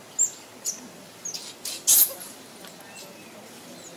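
A run of short, high-pitched animal chirps or squeaks, about five in the first two and a half seconds, the loudest a little after two seconds in.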